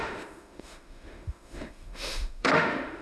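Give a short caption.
Cornhole bean bags landing one after another on a wooden cornhole board.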